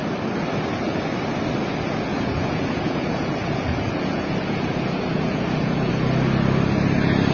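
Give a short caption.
Fast-flowing floodwater of the swollen Trishuli River rushing steadily below a bridge, an even, unbroken water noise.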